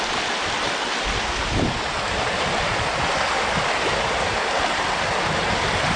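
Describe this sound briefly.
A small mountain stream rushing steadily over rocks in a shallow riffle.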